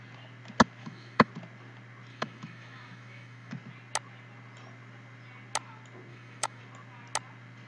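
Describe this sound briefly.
Computer mouse button clicking, about a dozen sharp clicks at irregular intervals, over a steady low hum.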